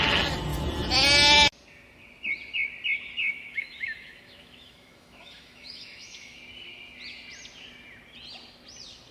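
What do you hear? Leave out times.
Sheep bleating.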